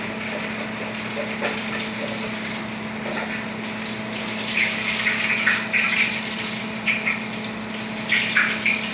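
Food frying in a pan on a gas stove, a steady sizzling hiss, with bursts of a metal spatula scraping the pan about halfway through and again near the end.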